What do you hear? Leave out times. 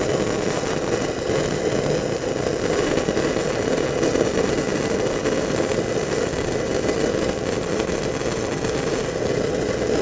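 Steady crackle and hiss of an E6010 stick-welding arc on a steel pipe. The rod is held tight in a short arc, but travel speed is too slow, which lets the weld fall in on the inside.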